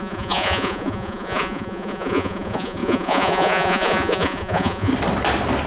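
Crisp salsa verde tortilla chips topped with hot crab dip being bitten and chewed close to the microphone: irregular sharp crunches, with a quick run of crunches in the middle.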